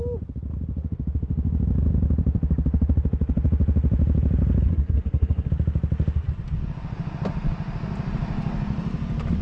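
Motorcycle engine running close by with a fast, even firing beat. It is loudest for a few seconds, then eases off, and rises in pitch near the end as it revs up.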